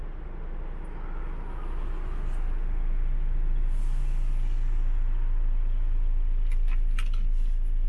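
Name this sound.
truck engine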